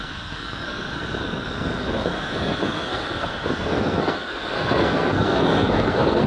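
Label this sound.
motorcycle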